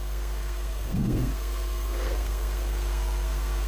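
Steady low electrical hum in the recording, with a faint soft sound about a second in.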